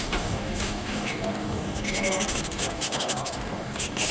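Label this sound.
pen writing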